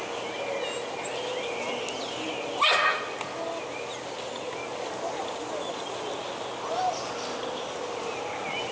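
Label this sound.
dog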